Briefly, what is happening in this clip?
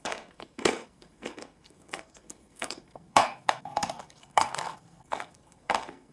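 Biting and chewing a block of chalk coated in paste.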